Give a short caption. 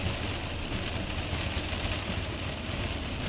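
Heavy rain hitting a car's windscreen and roof, over the steady rumble and hiss of tyres on a wet motorway, heard from inside the moving car.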